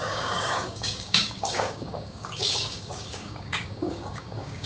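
Wet eating sounds: rice being mixed with curry by hand on banana leaves and chewed, heard as soft squishes and swishes with short sharp clicks scattered through.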